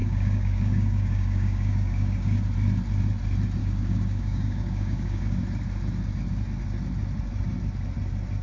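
GM 350 small-block V8 in a 1948 Ford F1 restomod running at a steady idle, getting a little quieter in the second half.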